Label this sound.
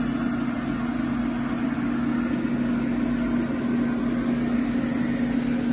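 electric motor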